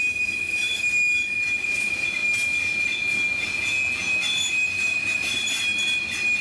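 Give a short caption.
Coal train's hopper cars rolling past, their wheels giving a steady high-pitched squeal in two tones over the rumble of the cars.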